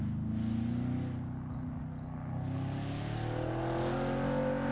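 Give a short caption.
ZZ572 big-block V8 in a GMC pickup accelerating hard, its pitch climbing and dropping back at each gear change, several times over.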